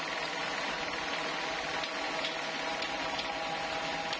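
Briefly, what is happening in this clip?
Band sawmill machinery running steadily, a motor hum with a steady whine, not cutting. Faint light taps of a hammer are scattered over it.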